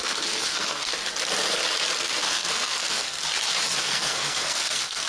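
Crumpled brown kraft packing paper rustling and crackling as hands dig through it in a cardboard box, with a couple of brief lulls.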